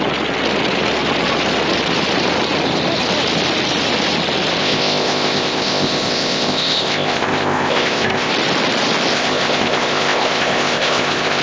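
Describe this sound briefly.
A steady, even rushing noise with no separate knocks, tones or voices.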